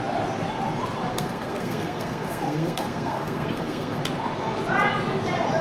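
Indistinct voices of people talking in the background, with three sharp clicks spaced about a second and a half apart.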